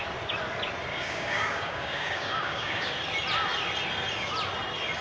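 Several wild birds calling over a steady background noise: quick, high, falling chirps, and a lower arched call repeated about once a second.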